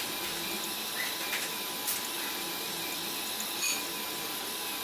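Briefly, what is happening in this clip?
RepRap Huxley 3D printer running a print: its stepper motors whir and buzz in short, changing runs as the print head lays down plastic filament, over a faint steady whine.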